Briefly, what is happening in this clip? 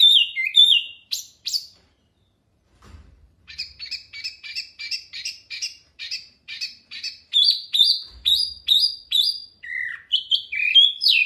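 Caged wambi mini songbird singing loudly.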